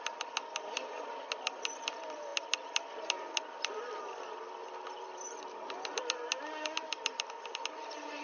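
Knife chopping garlic cloves on a cutting board: quick sharp taps, several a second, with a short pause about halfway through. A steady high-pitched hum runs underneath.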